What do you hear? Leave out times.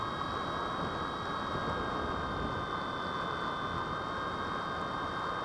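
Twin motors and propellers of an RC airplane in flight, heard from a camera mounted on the plane: a steady high whine with slight wobbles in pitch over a constant rush of air.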